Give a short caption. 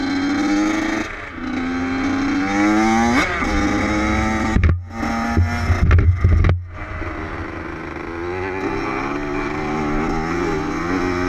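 Two-stroke dirt bike engines revving hard, the pitch climbing again and again and dropping back as the bikes accelerate away.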